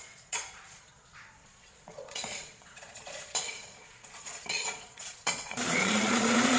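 Metal kitchen utensils clinking several times, then about 6 s in an electric mixer grinder switches on, its motor spinning up with a quickly rising hum and then running steadily loud as it grinds roasted fenugreek, mustard seeds and dried red chillies into a spice powder.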